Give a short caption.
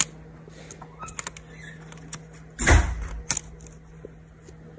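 Small clicks and taps of hands working inside an opened laptop: a connector lock flipped up and the click-button board's ribbon cable and plastic board pulled free.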